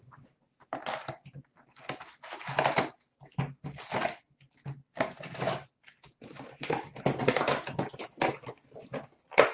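A cardboard hobby box of Fleer Showcase hockey cards being torn open, then the wrapped packs inside pulled out and set down, in irregular bursts of tearing, rustling and crinkling.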